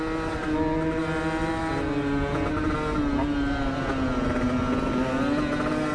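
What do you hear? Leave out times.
Two-stroke motorcycle engine through an aftermarket Aitech racing exhaust, ridden hard with its note rising and falling as the throttle is worked.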